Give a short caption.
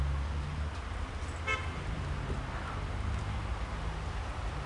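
Outdoor street background: a steady, uneven low rumble.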